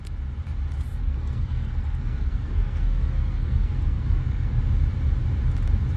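Steady low rumble of a car driving along a paved road, heard from inside the cabin.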